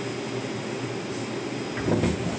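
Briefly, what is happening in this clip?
R142 subway car interior with the steady hum of the train standing in the tunnel.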